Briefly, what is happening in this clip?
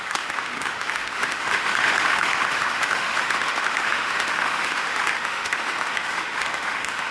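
Audience applauding.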